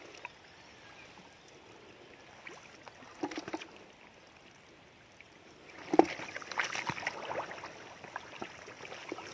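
Hands groping and splashing in shallow muddy water: faint wet sloshing and squelching. It is nearly silent for the first half, and irregular splashes start about six seconds in.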